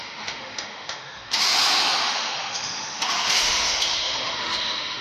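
Racquetball rally: two sharp hits of the ball, about one and a half seconds in and again about three seconds in, each ringing on and fading in the enclosed court, with a few lighter ticks of bounces or footwork between.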